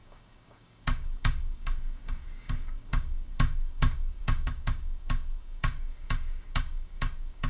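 A run of sharp, unevenly spaced clicks, each with a low thump, about three or four a second, starting about half a second in.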